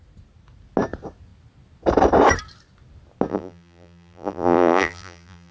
Sound effects > Objects / House appliances
This sound was made by shakily scraping the bottom of an aluminum deodorant can on my wooden floor, and then lifting it up so you can hear the can resonate. Use this sound however you like. Recording device used: Phone Microphone